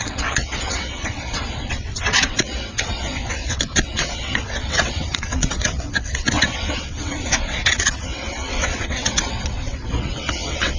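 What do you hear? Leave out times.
Hoof knife paring and scraping the sole and frog of a small horse's hoof: repeated short scraping cuts at an irregular pace.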